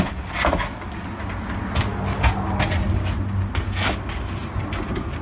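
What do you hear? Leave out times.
Foil-faced EPS foam insulation boards being handled and pressed into place between aluminium floor beams: an irregular run of sharp clicks, creaks and crinkles, coming in clusters.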